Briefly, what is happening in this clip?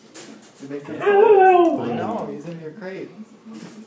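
A dog whining.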